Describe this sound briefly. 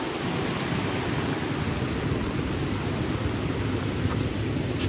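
Steady rushing noise of fast-flowing floodwater.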